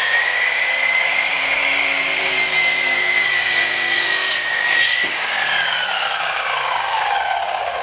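Sliding miter saw running at full speed with a steady high whine while its blade cuts through a wooden board; the trigger is released a little past five seconds in and the whine falls as the blade spins down.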